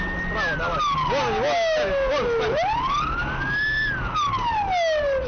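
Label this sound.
siren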